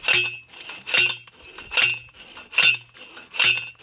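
Manual post driver slamming down onto a steel T-post, driving it into the ground: about six ringing metal clangs, evenly spaced a little faster than once a second.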